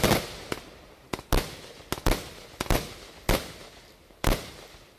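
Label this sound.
firework cake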